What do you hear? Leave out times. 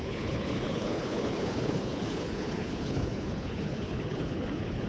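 Small waves washing up and running back over a sandy beach, a steady surf wash, with wind buffeting the microphone.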